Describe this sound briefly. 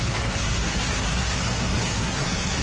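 Steady outdoor background noise: an even hiss with a low rumble underneath and a few faint ticks.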